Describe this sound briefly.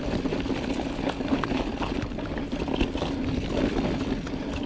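Full-suspension mountain bike (Giant Trance Advanced) descending a dirt trail at speed: a continuous rush of knobby tyres and wind, with the chain and frame rattling and clicking over roots and rocks.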